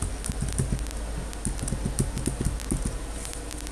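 Computer keyboard keys clicking as a word is typed: a quick, irregular run of faint key presses.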